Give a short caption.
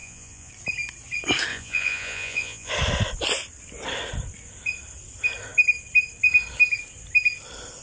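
Outdoor ambience among weeds: a steady high insect drone.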